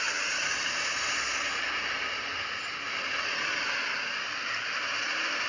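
Automated side-loading garbage truck running while its arm lifts a wheeled bin and tips it into the hopper: a steady hissing engine-and-machinery noise, with a thin high whine that stops about one and a half seconds in.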